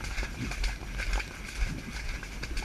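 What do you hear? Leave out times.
Hoofbeats of a pony cantering on a wet, muddy track, a repeated soft beat, with wind buffeting the helmet-mounted camera.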